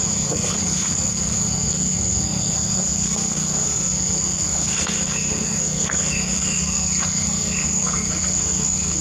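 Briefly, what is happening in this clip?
Steady, unbroken insect chorus of crickets or cicadas: a continuous high-pitched shrill drone over a low steady hum. A few brief clicks and short chirps stand out.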